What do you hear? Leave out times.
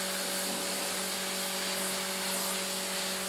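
A machine running with a steady hum under a loud hiss.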